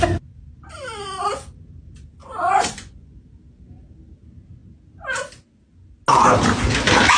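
French bulldog puppy giving short, yowling whines, three separate calls, the first sliding down in pitch: attention-seeking vocalizing. Near the end a much louder, busier stretch of sound begins.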